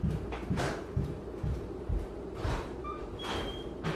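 A few light knocks and clatters of household handling, the sharpest about a second in, with a brief high ring near the end.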